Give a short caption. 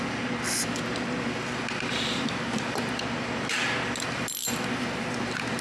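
Hand socket ratchet clicking and metal tools clinking on a car battery terminal clamp as its nut is loosened.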